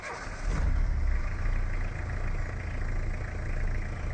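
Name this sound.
bus engine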